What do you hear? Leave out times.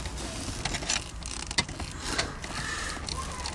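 A stuck plastic wiring-harness plug on a car's electric window switch being worked and tugged by hand, with scattered small clicks and rattles of plastic and wire. The connector will not come apart and takes brute force to separate.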